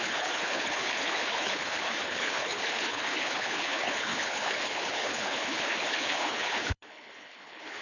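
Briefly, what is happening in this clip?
Small mountain creek running over rocks and riffles: a steady rushing of flowing water.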